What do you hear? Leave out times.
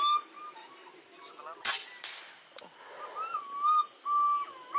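Repeated whistling green-pigeon calls, rising and falling around one pitch.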